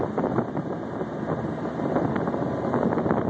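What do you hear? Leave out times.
Small three-wheeled tour car's engine running as it drives along.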